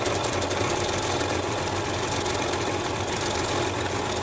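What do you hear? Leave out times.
Janome Memory Craft 6700P computerised sewing machine running steadily, stitching a selected decorative stitch pattern.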